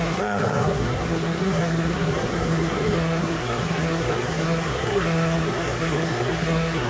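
Refrigeration vacuum pump running with a steady, even hum while it evacuates a small system.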